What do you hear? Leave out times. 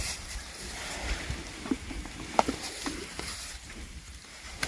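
Irregular soft crackles and clicks from a wood fire burning in a metal grill.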